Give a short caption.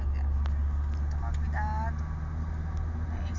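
Steady low rumble of a car's road and engine noise heard inside the cabin while driving at road speed.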